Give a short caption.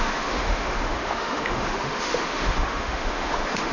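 River water rushing past in a steady hiss.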